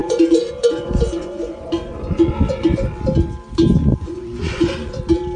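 Metal camel bells hanging from the animals' necks clanking irregularly as the camels shift about, with low thuds underneath. A brief rasping sound comes about three and a half to four and a half seconds in.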